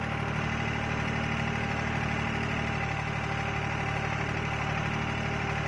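New Holland tractor's diesel engine running steadily at high revs, its tachometer needle holding near the top of the scale, during a check of whether the horsepower-boosted engine drops RPM.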